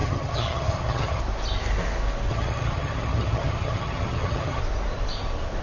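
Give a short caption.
The MGB's pushrod four-cylinder engine cranked over on its starter motor with the spark plugs removed. It turns over at a steady rhythm without firing, the cranking for a compression test.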